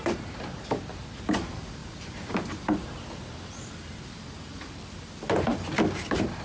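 A goat's hooves knocking on wooden deck planks as it hops about on its hind legs. Scattered single knocks come first, then a quick run of clattering knocks about five and a half seconds in and another near the end.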